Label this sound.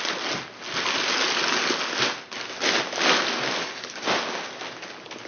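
plastic bag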